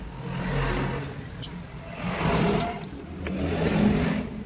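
Motor vehicle engines running and revving, their sound swelling and fading every second or two, with a few light metallic clicks from a hand tool working bolts on the engine casing.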